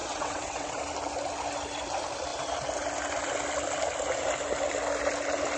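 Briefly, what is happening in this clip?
Rock waterfall pouring recirculated pool water off stacked lime rock boulders and splashing into the pool surface: a steady rush of falling and splashing water that slowly grows louder.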